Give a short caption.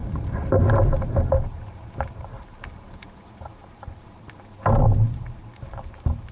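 Underwater sound picked up by a camera on a speargun.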